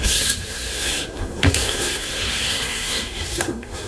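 Hand sliding and rubbing over the plastic film covering a diamond painting canvas, a soft rustle as a tape measure is laid across it, with one sharp tap about one and a half seconds in.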